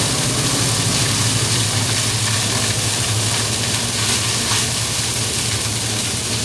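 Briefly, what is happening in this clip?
Meat and vegetables sizzling steadily on a Blackstone propane flat-top griddle as cooked rice is spooned onto it, with scattered light clicks and scrapes of a metal spoon against the steel pot.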